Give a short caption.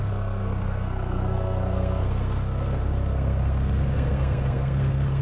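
Honda Foreman 520 ATV's single-cylinder engine running steadily while it wades through creek water on a snorkel intake.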